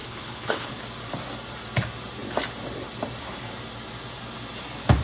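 A hand mixing wet food mush in a plastic tub: soft squishing with scattered light clicks and taps, and a louder thump near the end.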